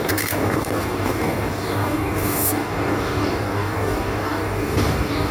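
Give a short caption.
Steady low mechanical hum.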